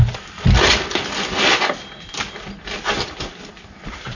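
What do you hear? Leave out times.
Crinkling and rustling as plastic-wrapped wallpaper rolls and lace are taken out of a bag and laid down, in several short bursts.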